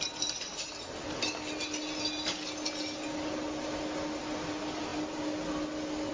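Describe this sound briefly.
Electric copper wire stripping machine running with a steady motor hum as a cable is pulled through and its sheath slit.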